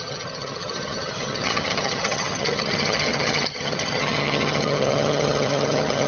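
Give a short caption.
Pillar drill boring into a steel truck wheel hub through a jig plate.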